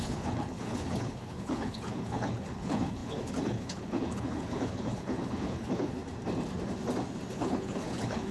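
Running noise heard inside a Toyama Chihō Railway 10030 series electric train, the former Keihan 3000 series, moving at speed: a steady rumble of wheels on rails with scattered faint clicks.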